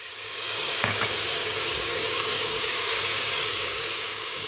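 Onion and spice masala in hot oil in a steel pot sizzling as a splash of water goes in. The hiss swells about half a second in and holds steady while a wooden spatula stirs it, with one knock about a second in.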